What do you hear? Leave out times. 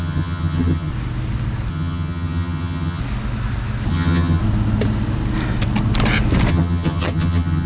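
A motor drones steadily in the background.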